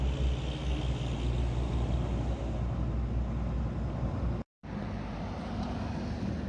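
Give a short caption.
Heavy diesel trucks hauling loaded low-bed trailers driving past, engines running with a steady low drone.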